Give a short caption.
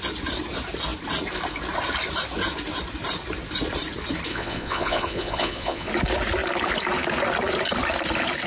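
Water trickling and pouring, with small splashes.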